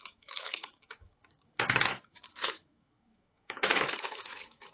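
Small game token chips clicking and clinking against each other as a stack of them is handled and sorted through, in a few short bursts with pauses between.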